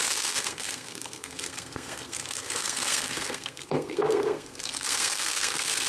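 Clear plastic bag and bubble wrap crinkling as a Nikon FTZ mount adapter is unwrapped by hand, with a sharp knock about three and a half seconds in as the adapter is set down on a wooden table, then loud crinkling again.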